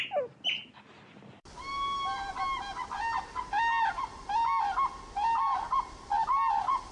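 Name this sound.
birds and otters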